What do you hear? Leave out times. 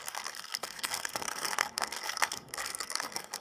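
Thin clear plastic bag crinkling and rustling as it is handled and opened, a steady run of small crackles.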